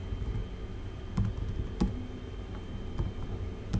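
Computer keyboard typing: a handful of scattered key clicks, the loudest about two seconds in, over a faint steady hum.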